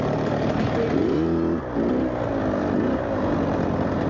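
Dirt bike engine running, its pitch rising and falling a couple of times as the throttle is opened and closed.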